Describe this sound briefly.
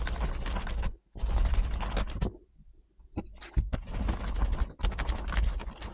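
A polishing cloth rubbing over a plastic laptop lid in wiping strokes.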